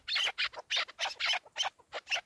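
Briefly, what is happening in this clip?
Chukar partridges calling in long runs of rapid clucking notes.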